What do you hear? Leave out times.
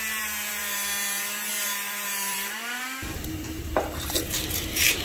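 Handheld rotary tool with a sanding pad, worked against a steel plane blade. Its motor whine drops and rises in pitch a few times.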